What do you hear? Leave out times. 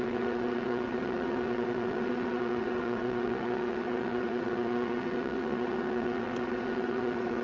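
Amada Togu III punch and die grinder running, a steady hum and whine of several fixed tones that does not change in pitch or level.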